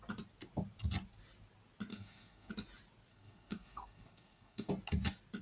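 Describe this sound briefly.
Typing on a computer keyboard: quick, irregular key clicks in short runs, broken by brief pauses.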